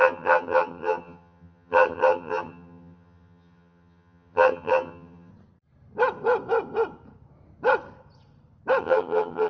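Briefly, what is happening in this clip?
A dog barking over and over in quick runs of two to four barks, with a short pause between runs.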